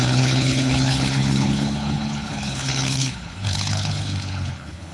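Tracked rice combine harvester's diesel engine revving up and running hard while working in deep mud. Its note drops out briefly a little over three seconds in, picks up again, then settles lower near the end.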